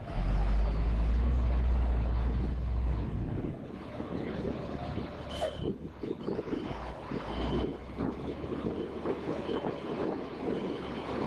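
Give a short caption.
Sterling L-Line dump truck's Caterpillar 3126 inline-six diesel running.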